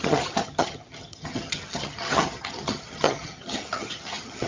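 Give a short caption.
Footsteps crunching and knocking irregularly over loose brick rubble and debris.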